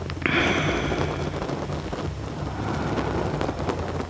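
A slow, soft breath out, starting about half a second in and fading over a second or so, over a faint low steady hum.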